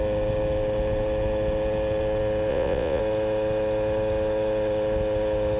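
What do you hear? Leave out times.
Jawa 555 moped's small two-stroke single-cylinder engine running under throttle at road speed. It eases off slightly, pulls back up and holds a steady high note.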